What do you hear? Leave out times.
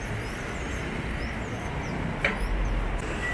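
City bus engines and passing street traffic, a steady low rumble.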